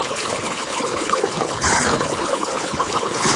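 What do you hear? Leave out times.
Small creek's water trickling over a shallow run, a steady gentle rush.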